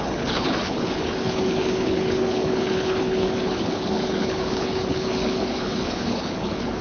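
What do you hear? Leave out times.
Water from a garden hose spraying onto the metal grille and condenser fins of a window air conditioner, a steady splashing rush, with a faint steady hum underneath.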